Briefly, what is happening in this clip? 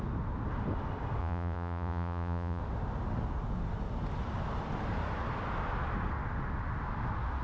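Steady road noise of a car driving in city traffic.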